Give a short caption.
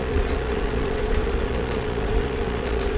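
Computer keyboard clicks.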